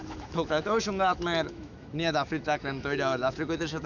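Domestic pigeons cooing in their loft cages, heard beneath a man talking.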